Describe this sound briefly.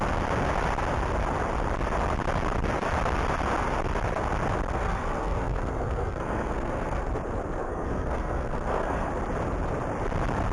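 Loud, steady wind buffeting on the microphone of a camera carried on a moving bicycle, a rushing roar that runs on without a break.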